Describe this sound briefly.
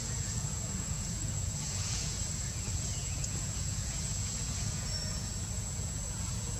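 Steady high-pitched insect trill over a low rumble.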